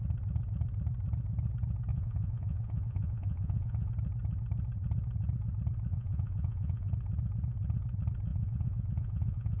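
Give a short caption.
Harley-Davidson Softail's 124 cubic inch S&S Evo V-twin running on the move, a steady low pulsing rumble.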